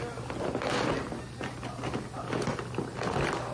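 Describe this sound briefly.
Irregular taps, clicks and clatter of small objects being handled, with some rustling, over a faint steady hum.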